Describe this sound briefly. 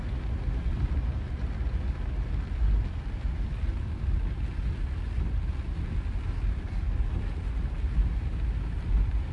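City bus driving on a rain-wet road, heard from inside the cabin.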